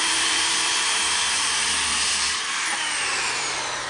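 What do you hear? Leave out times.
Handheld circular saw running at full speed as it cuts through a wooden board, with a steady whine.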